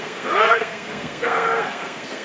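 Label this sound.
dog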